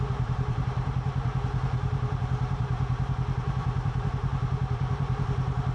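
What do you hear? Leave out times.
Polaris RZR side-by-side engine idling with a steady, rapid pulse.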